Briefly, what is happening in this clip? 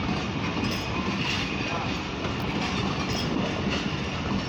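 Passenger coaches of a departing train rolling past close by, their wheels clattering steadily over the rail joints, with scattered sharp clicks.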